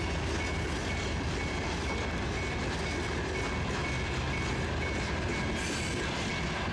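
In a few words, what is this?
freight train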